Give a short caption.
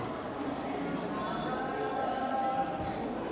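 Indistinct chatter of several voices in a cinema lobby, with footsteps and small clicks mixed in.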